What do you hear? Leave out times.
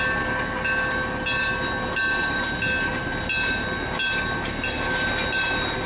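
Road and wind rumble from a moving car.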